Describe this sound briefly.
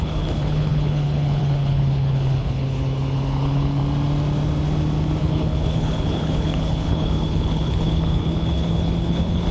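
Honda CB650R's inline-four engine running at a steady cruise.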